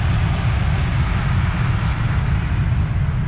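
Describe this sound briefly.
Airbus A350-900's Rolls-Royce Trent XWB jet engines running as the airliner moves along the runway.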